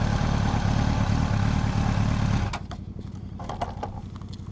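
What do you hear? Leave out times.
Sport motorcycle engine running as the bike rolls slowly.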